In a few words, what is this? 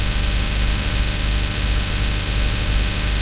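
electrical hum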